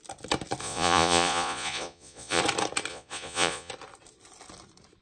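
Small stones poured into a clear plastic flowerpot, rattling and clattering against the plastic and each other. A long pour comes first, then two shorter ones, and the clatter thins out toward the end.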